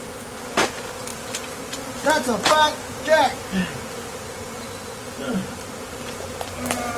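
A swarm of Africanized honeybees (killer bees) buzzing steadily as their hive is cut out of a sewer. A sharp knock sounds about half a second in.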